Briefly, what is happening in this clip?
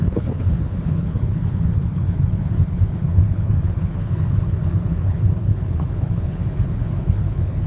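Steady low road and engine rumble inside the cabin of a taxi driving through city traffic.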